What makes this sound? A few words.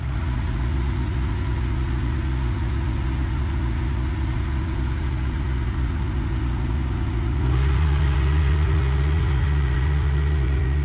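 tractor engine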